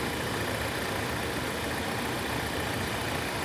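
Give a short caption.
A car engine idling: a steady, low, unchanging hum.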